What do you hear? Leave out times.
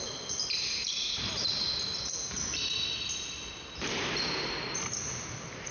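Sounds of an indoor basketball game in a reverberant sports hall: sneakers squeaking on the court floor, the ball bouncing, and players calling out to each other.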